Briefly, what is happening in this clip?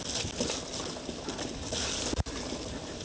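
Mountain bike tyres rolling through wet mud and puddles, a steady wet hiss and crackle of tyre on mud and water.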